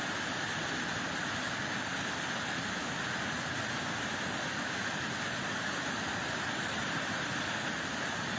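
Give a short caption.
A small mountain waterfall: water pouring over rock into a shallow pool and rushing around boulders, a steady, even rush of falling water.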